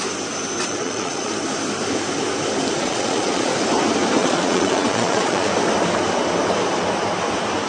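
Steady rush of water pouring over a small concrete dam, growing louder about halfway through and easing off near the end. Two faint ticks sound early on.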